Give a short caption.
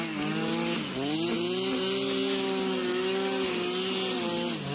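Stihl petrol brush cutter running at high throttle while mowing tall grass.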